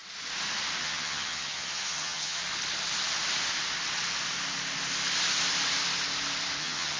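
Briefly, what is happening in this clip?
Small waves washing onto a sand-and-stone beach.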